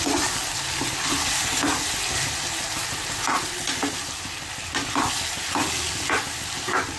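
Carrot, pea and potato sabzi frying in oil in a kadhai with a steady sizzle, while a metal ladle stirs it, scraping and knocking against the pan about ten times at uneven intervals.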